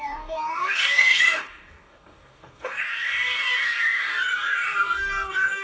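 A cat meowing in two long, drawn-out calls. The first rises in pitch and breaks off about one and a half seconds in. The second starts about three seconds in and is held at a fairly steady pitch for over three seconds.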